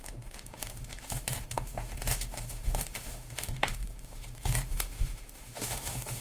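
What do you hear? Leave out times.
Plastic shrink-wrap being torn and peeled off a sealed trading-card hobby box.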